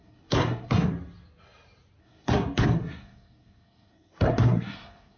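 Sledgehammer striking a large rubber tractor tire: three heavy double thuds, one pair about every two seconds, each blow ringing briefly in the room.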